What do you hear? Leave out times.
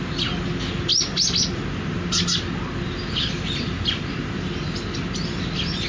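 Small birds chirping in short, repeated calls.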